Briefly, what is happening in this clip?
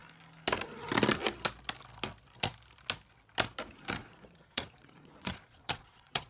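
Two Beyblade Burst spinning tops battling in a plastic stadium.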